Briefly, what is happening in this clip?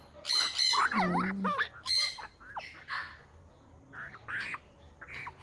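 Parrots squawking.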